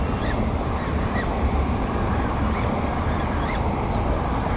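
Steady rumbling wind noise on the camera microphone over open water, with faint short high chirps scattered through.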